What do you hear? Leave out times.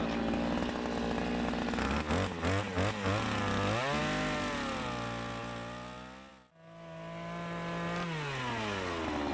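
Small engine of a powered earth auger running hard while boring, its revs dropping and climbing again several times as it works into the soil.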